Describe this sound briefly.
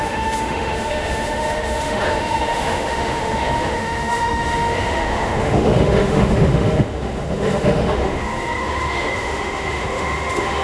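Cabin sound of a Kawasaki Heavy Industries C151 metro train running along the line: a steady whine from the drive, slowly rising in pitch, over the rumble of wheels on track.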